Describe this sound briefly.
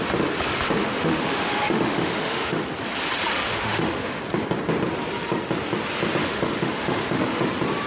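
Aerial fireworks going off in a continuous barrage.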